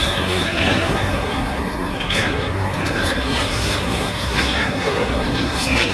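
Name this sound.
birds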